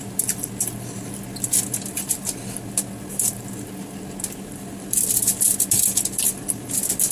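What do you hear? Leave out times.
Close-up eating sounds: chewing and crunching crispy fried tilapia, with fingers picking at the fish, giving irregular clusters of sharp little crackles. A low steady hum runs underneath.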